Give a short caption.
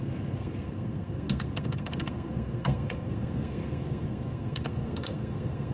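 Computer keyboard being typed on in irregular, scattered keystrokes, over a steady low hum.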